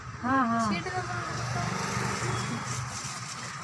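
A voice speaks briefly near the start, then a steady low hum with a light hiss runs on underneath.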